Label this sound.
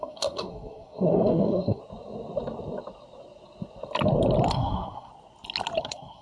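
water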